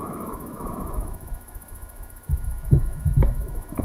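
Breath blown into a smouldering tinder nest on a charred ember to coax it into flame: a soft, breathy blow in the first second or so, then a few low thumps near the end.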